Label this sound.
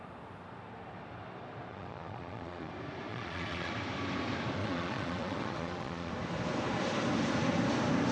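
jet airliner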